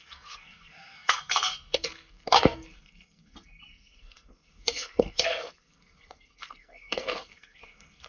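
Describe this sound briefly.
Intermittent clinks and knocks of dishes and utensils.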